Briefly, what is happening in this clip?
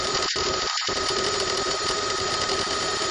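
Steady helicopter cabin noise on an open microphone.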